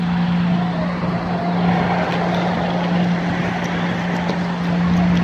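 A steady mechanical hum holding one pitch, over a constant wash of outdoor background noise.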